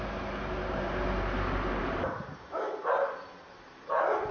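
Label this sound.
dog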